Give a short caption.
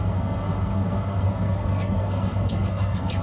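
Eggs being cracked into a wooden bowl: a few sharp taps.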